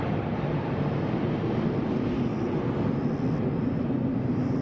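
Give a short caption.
Boeing 777-300ER's twin GE90-115B turbofans passing low overhead on landing approach.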